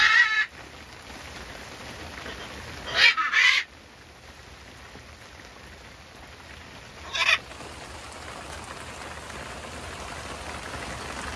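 Green-winged macaw squawking loudly three times, the middle call longer and broken in two, over steady rain.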